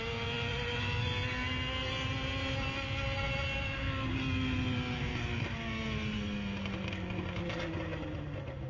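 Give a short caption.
Yamaha motorcycle engine heard from the rider's seat, its pitch rising and falling with the throttle.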